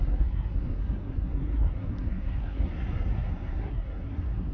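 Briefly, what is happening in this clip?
A car driving on the highway, heard from inside the cabin: steady road and engine noise with a deep, even rumble.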